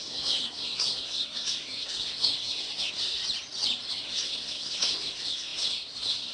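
Many small birds chirping at once in a dense, continuous chorus of short, quick high notes.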